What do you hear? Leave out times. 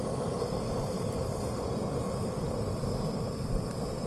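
Trangia 27 camping stove's gas burner burning with a steady hiss under a pan.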